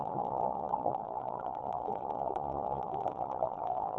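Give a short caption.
Muffled underwater sound from a camera mounted on a snorkel: a steady crackling, gurgling wash of water and bubbles, with the snorkeler breathing through the snorkel.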